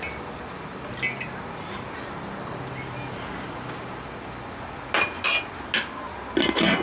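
A pot of soup boiling steadily as a metal ladle is stirred through it. In the last couple of seconds the ladle clinks sharply against the stainless steel pot several times.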